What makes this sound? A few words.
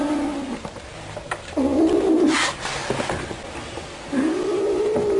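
cat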